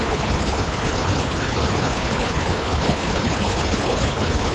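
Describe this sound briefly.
Steady rush of water from an indoor sheet-wave surf simulator, its pumped sheet of water streaming fast up the padded slope.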